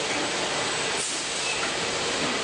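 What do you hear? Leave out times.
Automatic bagging and palletising line running: steady mechanical noise from conveyors and machinery, with scattered short knocks.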